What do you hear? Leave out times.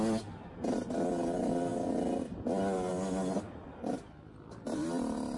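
Motocross dirt bike engine heard from on board, revving up and easing off over and over as the rider works the throttle along the track, its pitch rising and falling with many brief drops where the throttle is chopped.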